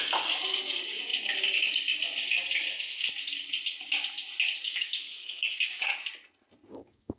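Hot oil sizzling in a kadhai as broken boiled potatoes, green chilli and ginger fry, with a metal spatula scraping and clicking against the pan as they are stirred. The sizzle stops about six seconds in, leaving a few faint knocks.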